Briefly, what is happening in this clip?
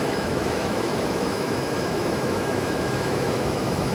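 Airbus A380-800's four Rolls-Royce Trent 900 jet engines running at taxi power: a steady rush with a high whine.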